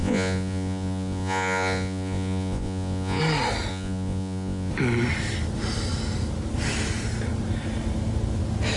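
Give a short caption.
A frightened woman gasping and whimpering.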